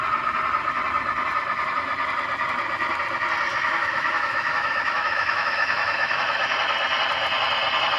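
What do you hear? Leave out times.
N scale model train running along the track.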